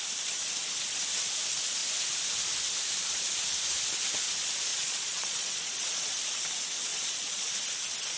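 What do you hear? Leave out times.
Steady rushing of flowing water from a mountain stream, an even hiss.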